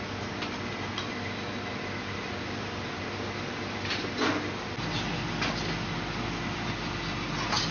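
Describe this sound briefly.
Metal pizza pans clanking now and then as they are lifted and stacked, over a steady hum of kitchen machinery.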